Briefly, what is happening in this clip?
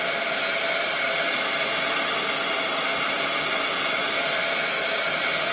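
Handheld craft heat tool running steadily, its fan blowing hot air with an even whir and hiss, drying a freshly painted-over napkin layer.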